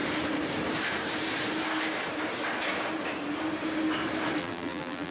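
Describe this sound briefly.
Freight train of tank wagons rolling past close by behind a Newag Griffin locomotive.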